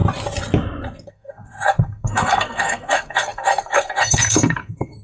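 Run of small clicks and rattles from the screws and metal mounting bracket of an LED floodlight being undone and handled. About four and a half seconds in, a brighter metallic clink rings on briefly.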